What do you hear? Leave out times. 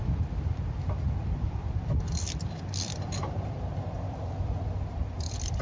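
Light metallic clinks and rattles of hand tools working a rear brake caliper: a Torx bit turned in the electric parking brake's spline while the caliper piston is pushed back.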